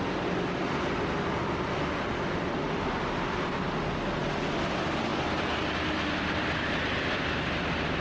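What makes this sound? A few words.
background noise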